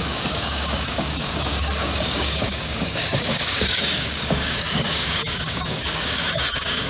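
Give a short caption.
Replica steam locomotive "York" blowing steam with a loud, steady hiss as it pulls past: steam venting from the cylinder cocks low at the front.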